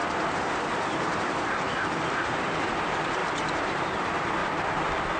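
Outdoor seabird-colony ambience: a steady wash of noise with a few short bird calls about one and a half seconds in.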